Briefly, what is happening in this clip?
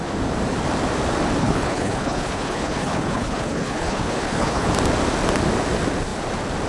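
Electric RC hotliner's motor running with a steady hum under heavy wind rush over the onboard microphone.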